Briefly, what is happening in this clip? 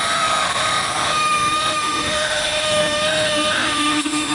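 Bosch Colt palm router running at full speed with a steady high whine while its bearing-guided profile bit cuts along the edge of a wooden board in a shallow first pass.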